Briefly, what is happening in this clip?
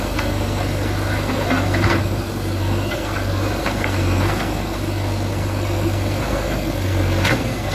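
JCB 3DX backhoe loader's diesel engine running steadily as its backhoe bucket knocks down a brick wall.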